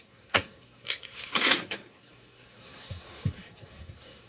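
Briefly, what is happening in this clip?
A few separate light clicks and knocks with quiet between: small toy vehicles being picked up and set down on a hard floor by hand.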